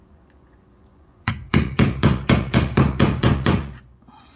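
Small hammer rapidly tapping a slotted roll pin, held in needle-nose pliers, into the base hole of a folding charging handle: about a dozen quick, sharp taps, some five a second, starting about a second in, to get the pin started.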